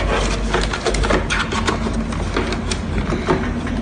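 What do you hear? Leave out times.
Irregular light clicks and taps as a plastic cuff bracket and fabric cuff are handled and fitted into the arm tunnel of a blood pressure monitor.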